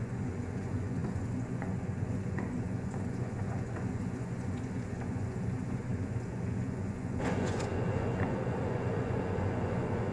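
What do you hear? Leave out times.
Chopped garlic sizzling in hot oil in an aluminium frying pan while being stirred with a wooden spatula, with a few light taps of the spatula on the pan.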